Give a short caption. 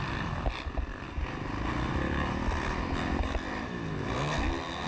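Motocross bike engine racing, heard close up from on board. It revs up and down again and again, with sharp knocks now and then.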